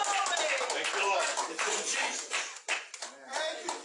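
Congregation clapping, with a run of sharp hand claps and voices calling out over them.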